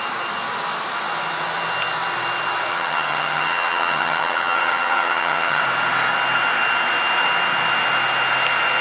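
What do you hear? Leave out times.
Automatic hot-air floor welding machine running as it welds a floor seam: a steady blower hiss with a thin high whine.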